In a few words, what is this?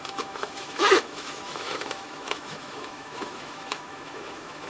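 zipper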